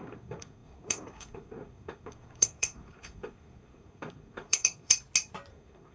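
Socket ratchet clicking in short groups of sharp metallic clicks, with lighter clinks between, as a rocker-arm adjusting nut on a pushrod engine is turned to set a hydraulic lifter's lash.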